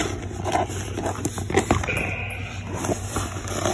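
Handling noise from rummaging in a handbag: scattered small clicks, taps and rustles as items are moved about, over a low steady hum.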